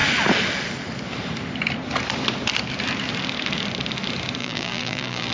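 A fishing rod cast: a swish and fishing line whirring off the reel, falling in pitch as the spinnerbait flies out, followed by a few sharp clicks about one and a half to two and a half seconds in.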